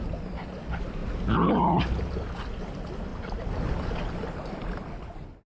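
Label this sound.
dog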